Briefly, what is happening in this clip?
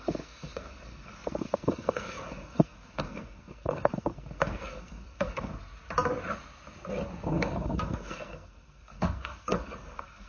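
A spoon stirring pieces of pork leg in a metal pot, with irregular clinks and scrapes against the pot over the sizzle of the meat frying.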